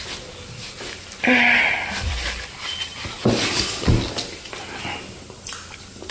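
A person with a cold sniffling through a blocked nose, with a short sniff about a second in and two sharp clicks a little later.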